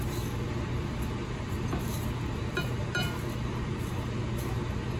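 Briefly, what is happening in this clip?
Kitchen tongs clinking against a ceramic bowl as they roll a mozzarella stick through crushed tortilla chips. There are four sharp clinks.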